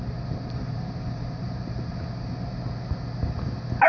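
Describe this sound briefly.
Siberian husky puppy barking in play.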